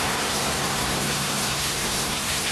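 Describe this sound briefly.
Heavy rain pouring down steadily on a paved road and roadside shrubs.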